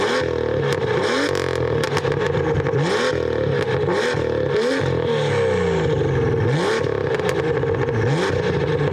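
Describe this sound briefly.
BMW M2's turbocharged straight-six revved repeatedly while standing still.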